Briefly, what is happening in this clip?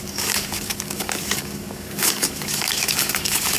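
Sheet of two-sided origami paper crinkling and crackling under the fingers as it is folded and shaped by hand, in many short sharp bursts, over a faint steady hum.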